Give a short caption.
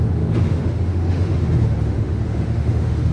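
Volksbus 18.280 OT's MAN D08 inline six-cylinder diesel running, heard from inside the bus cabin as a heavy rumble that swells and eases. Over it sits a high whistle in two tones that drifts slowly up and down. The whistle is put down to the air-conditioning belt, though it could be the turbo.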